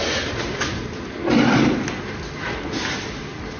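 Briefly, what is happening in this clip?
Strongman lifting a 205 kg atlas stone: heavy breaths and strained grunts during the lift.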